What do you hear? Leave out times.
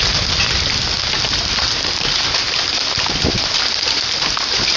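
Hailstorm: hailstones and rain pelting the forest floor and leaves, a steady hiss full of sharp clicks from individual stones striking.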